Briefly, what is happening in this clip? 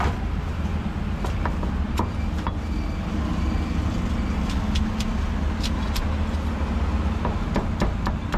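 Steel cleaver chopping crispy roast pork belly on a thick round wooden chopping block: a long run of quick, even strokes with a few single chops before and after. Passing road traffic rumbles steadily underneath.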